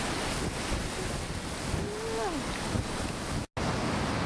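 Storm waves breaking and rolling onto a shallow lake shore, with strong wind buffeting the microphone in a loud, steady rush. The sound drops out for an instant a little before the four-second mark.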